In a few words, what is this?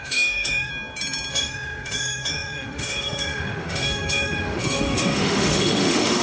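level crossing bell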